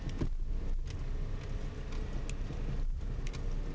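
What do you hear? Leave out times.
Car engine and tyre noise heard from inside the cabin while driving, running steadily, with scattered light clicks.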